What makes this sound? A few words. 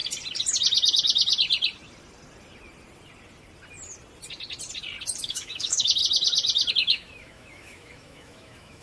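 bird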